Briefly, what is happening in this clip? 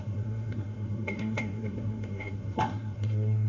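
Semolina jalebis deep-frying in hot oil in a kadai with a faint sizzle, while a metal slotted spoon clinks against the pan now and then as they are lifted out. A steady low hum runs underneath.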